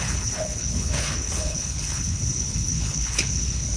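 Steady chorus of singing insects, a continuous high-pitched drone, with one sharp click a little over three seconds in.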